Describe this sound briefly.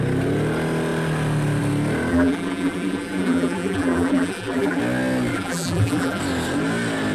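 Can-Am Maverick 1000R side-by-side's V-twin engine running under way, heard from on board.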